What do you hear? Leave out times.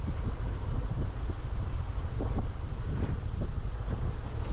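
Motorbike riding noise: heavy wind rumble on the microphone mixed with engine and road noise, steady throughout.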